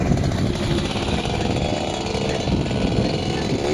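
Yamaha PW50 youth motocross bike's small 49cc two-stroke single-cylinder engine buzzing as it rides along the dirt track, the pitch rising near the end as it revs up.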